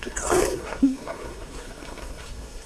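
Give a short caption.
Close-miked eating sounds: a woman biting into and chewing a large slab of soft braised pork belly.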